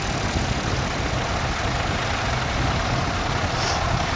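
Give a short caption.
Vintage tractor engines running as the tractors drive slowly across the field.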